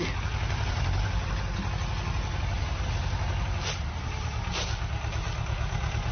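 Swaraj 724 tractor's diesel engine running steadily under load as it pulls a 14-disc harrow, a low pulsing rumble. A few faint clicks are heard.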